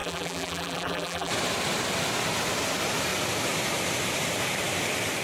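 Water pouring down a waterfall: a steady, even rushing hiss.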